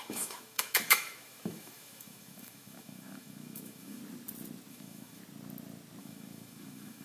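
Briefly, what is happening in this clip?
Ginger-and-white kitten purring steadily close up, a low even pulsing rumble.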